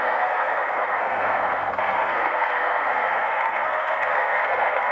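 Soundtrack of a 1930s black-and-white film clip played over a video call: a steady, thin hiss-like noise squeezed into a narrow middle range, with faint tones beneath it.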